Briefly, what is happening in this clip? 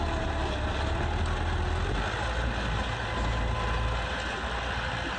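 Heavy diesel machinery working: dump truck and bulldozer engines running, with thin steady whines over the low engine noise.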